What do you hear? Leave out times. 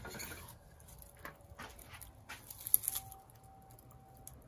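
Rustling and crinkling of an artificial pine wreath being grabbed and handled, with scattered light clicks.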